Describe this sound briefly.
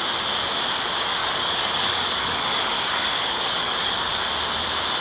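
Steady buzzing hum of Carniolan honeybees at an open hive, with a guard bee flying close around the microphone, under a steady high hiss.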